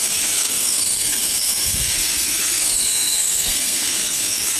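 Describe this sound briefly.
High-speed air-turbine dental handpiece running with water spray, its bur reducing the incisal edge of a model central incisor: a high whine over a steady hiss, the pitch sagging and recovering a few times as the bur bites.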